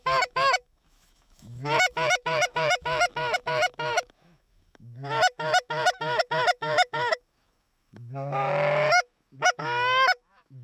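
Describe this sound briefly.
Canada goose calls blown by hunters.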